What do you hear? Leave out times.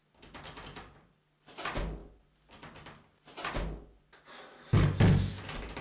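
Repeated knocks, bangs and scraping of hard objects being handled.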